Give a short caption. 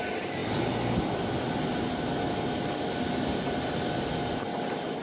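Steady jet whine of a parked Boeing 737-800, high whining tones over a loud rumbling rush.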